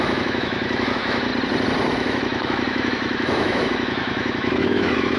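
Adventure motorcycle's V-twin engine idling steadily, with a brief louder swell about four and a half seconds in.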